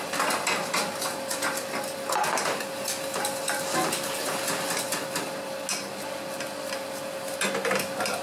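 Wooden spatula stirring a butter-and-flour roux in a stainless steel saucepan, scraping and knocking against the pan, with a faint sizzle as the flour cooks in the butter. A couple of sharper knocks come about two and five and a half seconds in, over a steady hum.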